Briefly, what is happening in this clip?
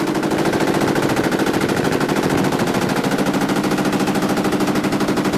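Tripod-mounted machine gun firing one long, unbroken full-auto burst, the rapid shots running together in an even rattle.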